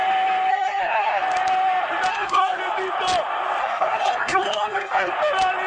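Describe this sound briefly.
A football commentator's long, held goal shout over a stadium crowd celebrating a goal.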